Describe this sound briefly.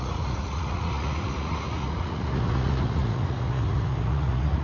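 Tractor-trailers passing on an interstate highway: steady engine drone and tyre rush.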